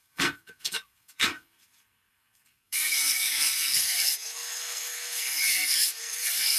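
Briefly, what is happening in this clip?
Electric power tool cutting into metal pipe, its motor note dipping repeatedly under load through a loud hiss.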